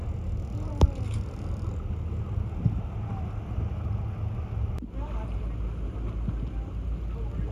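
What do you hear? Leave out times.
A small tour boat's engines droning steadily, with water and wind noise.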